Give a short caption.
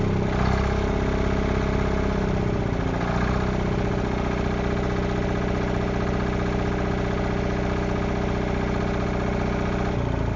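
Allis-Chalmers HD5 dozer's Detroit Diesel 2-71, a two-cylinder two-stroke diesel, running steadily.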